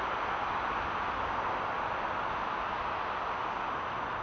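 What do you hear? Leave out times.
Jet airliner engines on landing approach.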